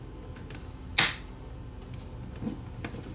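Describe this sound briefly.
Side cutters snipping the excess leads of freshly soldered replacement capacitors on a power-supply circuit board.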